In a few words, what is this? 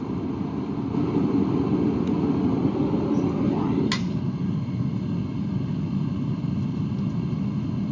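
gas burner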